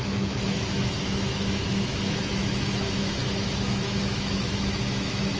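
1998 Vollenweider two-head fabric shearing machine running: a steady, loud mechanical hum with a low droning tone over an even rushing noise.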